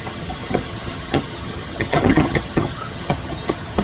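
Scattered light clicks and knocks of a tool kit case and its tools being handled, the sharpest knock about two seconds in.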